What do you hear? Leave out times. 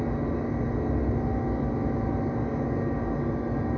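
Electric train running steadily, heard from inside the driver's cab: a constant rumble with a steady hum and a fainter whine.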